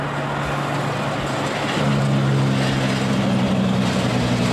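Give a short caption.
Car-carrier truck driving past: a low, steady diesel engine drone over tyre and road noise.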